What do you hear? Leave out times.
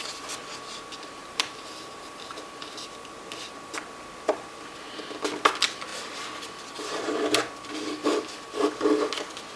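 A sheet of origami paper being folded by hand on a tabletop: rustling and sharp crackles of the paper as fingers press and rub along the creases. The crackles are scattered, with a dense run of rustling a little past the two-thirds point.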